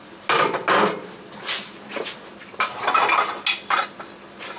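Steel lathe turning tools clinking and knocking against one another as a handful is sorted, with one sharp knock about half a second in and a run of lighter metallic clinks after it.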